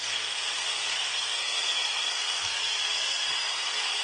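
Electric power drill running at a steady speed, a high whine over a hissing whir, starting abruptly right at the start.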